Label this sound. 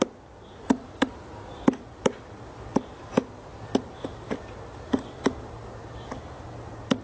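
woodpecker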